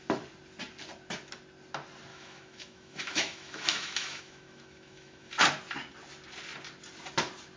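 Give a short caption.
UPVC window sash and frame shifting in its mounting with irregular knocks, clicks and a longer scrape or creak, as the snapper clips holding it give way under a push at the bottom.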